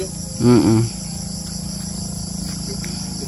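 Insects trilling steadily at a high pitch, with a brief spoken utterance about a second in.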